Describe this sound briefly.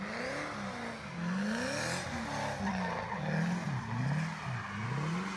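Drift car's engine revving up and down over and over through the drift, with its tyres squealing and skidding on the asphalt.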